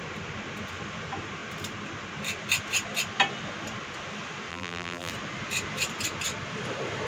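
Knife scraping and cutting fresh mackerel over a steel bowl, with light sharp clicks in two short clusters, about two and a half and five and a half seconds in, against a steady rush of background noise.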